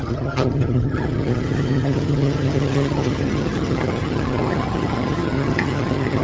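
A small passenger boat's engine running with a low, steady hum as the boat comes alongside a pontoon to berth. The hum grows louder about two and a half seconds in and holds there. There are a couple of short knocks about half a second in.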